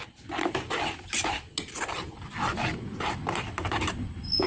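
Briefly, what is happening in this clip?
Slotted metal spoon scraping and clinking against a non-stick kadhai while stirring thick green chilli sauce, in irregular strokes.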